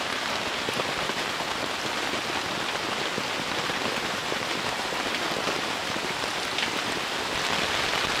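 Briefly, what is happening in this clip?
Steady heavy rain pattering on the tent.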